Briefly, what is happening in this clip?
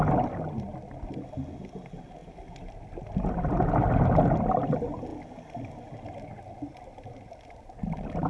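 Scuba diver breathing through a regulator underwater.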